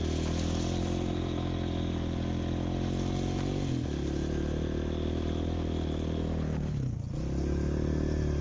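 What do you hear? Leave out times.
Dirt bike engine running as it is ridden through soft sand and loose stones, the revs dropping and rising again several times.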